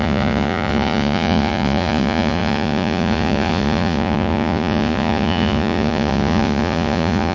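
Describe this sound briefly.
Handheld spirit box, a radio that sweeps rapidly through stations, putting out a steady loud hiss of radio static.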